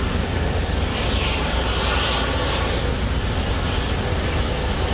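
Steady, loud roar with a heavy fluttering low rumble that never lets up: wind on the microphone mixed with the running machinery of the vessel and the platform.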